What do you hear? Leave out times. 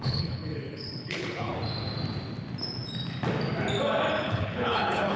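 Basketball game sounds in a large, echoing gym: a basketball bouncing on the hardwood floor, sneakers squeaking in short high chirps, and players' voices calling out.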